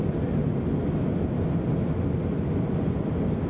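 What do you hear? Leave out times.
Airbus A319 cabin noise on final approach: the engines and the air rushing past the airframe make a steady, unbroken low noise, heard from a window seat over the wing.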